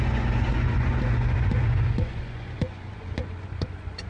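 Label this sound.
engine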